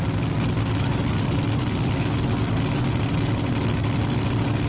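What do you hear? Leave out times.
Drag boat engine idling steadily while the boat sits still on the water, a low even note with no revving.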